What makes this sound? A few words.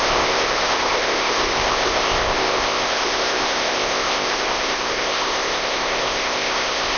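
water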